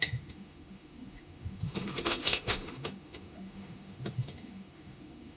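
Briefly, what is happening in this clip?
A metal spoon clicking and scraping against a glass mason jar while spooning and breaking up mushroom grain spawn. The small clicks are scattered.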